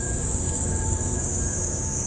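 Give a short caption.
Outdoor ambience: a steady high-pitched insect drone over a low, even rumble.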